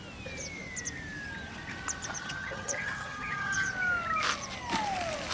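Motor whine of a homemade foam RC model plane in flight, falling steadily in pitch over several seconds, levelling briefly, then dropping further near the end. Small birds chirp in short bursts throughout, and a couple of sharp clicks come near the end.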